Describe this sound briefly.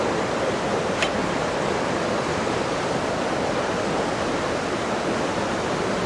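Steady, even rushing noise outdoors.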